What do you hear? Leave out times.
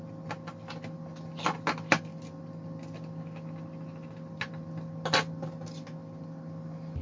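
Scattered light clicks and knocks of a plastic remote control being handled and set down on a wooden desk.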